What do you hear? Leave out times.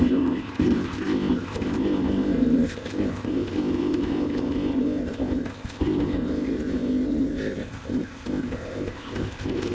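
Dirt bike engine running and revving up and down as the rider works the throttle over rough, rocky trail, with frequent brief drops in revs.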